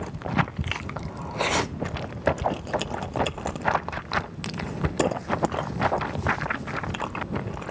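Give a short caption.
Close-miked eating of saucy stir-fried thick glass noodles and beef brisket: a steady run of wet, sticky chewing and mouth clicks.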